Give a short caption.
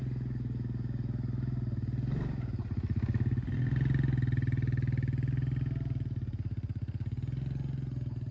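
A small engine running steadily with a low, even drone.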